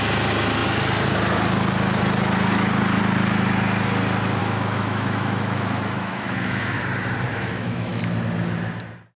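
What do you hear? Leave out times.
Steady low hum of an idling vehicle engine with outdoor road ambience.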